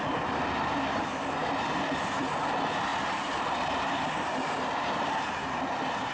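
Passenger coaches of a locomotive-hauled night train rolling past at speed close by: a loud, steady rush of wheels on rails. It eases slightly near the end as the tail of the train goes by.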